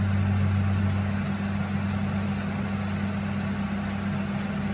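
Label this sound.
hum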